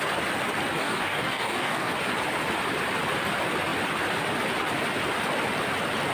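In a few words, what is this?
stream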